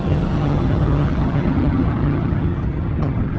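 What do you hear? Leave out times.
A motor vehicle driving past close by on the street.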